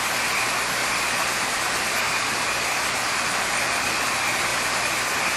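Steady, even hiss with a faint low hum underneath, unchanging throughout; no distinct calls, clicks or knocks.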